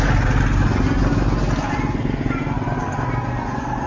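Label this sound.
motorbike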